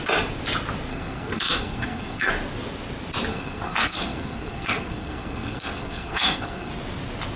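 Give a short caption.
Close-miked chewing of a mouthful of corn on the cob: about a dozen short, sharp, wet mouth clicks and smacks, spaced unevenly.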